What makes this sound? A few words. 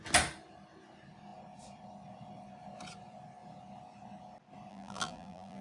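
3D printer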